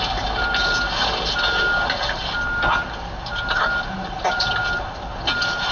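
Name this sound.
backup alarm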